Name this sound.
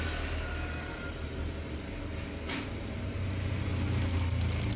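rumble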